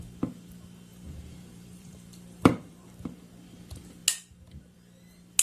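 Peeled shrimp being dropped by hand into a plastic food processor bowl: scattered soft taps and knocks, the loudest about two seconds in. A steady low hum runs underneath.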